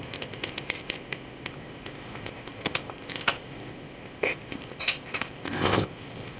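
Clear protective plastic film being peeled off a new iPhone SE, crackling and crinkling in a run of quick small ticks, with a longer crinkle about five and a half seconds in.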